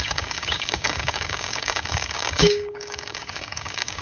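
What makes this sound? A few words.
rifle shot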